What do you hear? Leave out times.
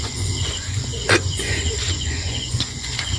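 Night-time chorus of crickets chirping in a fast, even pulse over a low hum.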